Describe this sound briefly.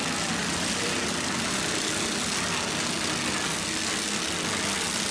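Many garden tractor and riding lawn mower engines running together, a steady mixed engine drone with no single impact standing out.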